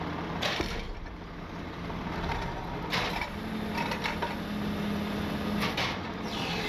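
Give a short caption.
Tow truck's engine running steadily while it manoeuvres slowly.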